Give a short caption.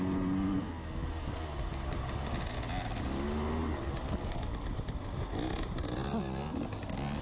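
Off-road dirt bike engine being ridden hard on a dirt trail, its note rising and falling over and over as the throttle is opened and closed.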